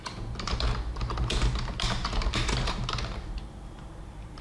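Typing on a computer keyboard: a quick, faint run of keystrokes that stops about three and a half seconds in.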